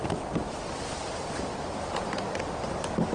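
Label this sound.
case latch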